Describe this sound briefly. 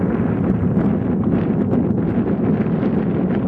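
Wind buffeting the camera microphone.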